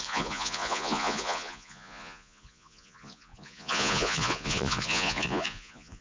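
Water splashing as a small hooked trout thrashes at the surface and is scooped into a landing net, in two bouts: one at the start lasting about two seconds, and a second from about three and a half seconds in.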